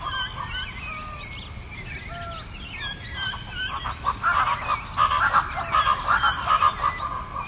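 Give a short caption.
Tropical rainforest ambience: many birds chirping and whistling in short calls over a steady high hum.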